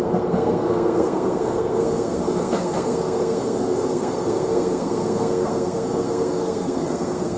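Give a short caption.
Kintetsu local electric train heard from inside the car while running on the track: a steady rumble of wheels on rail with motor hum and a couple of sharp clacks from rail joints.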